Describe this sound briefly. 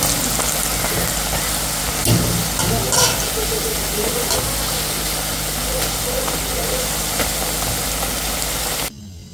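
Pakoras deep-frying in hot oil in a wok: a steady sizzle, with a few sharp clinks of the wire spider skimmer against the pan as they are turned.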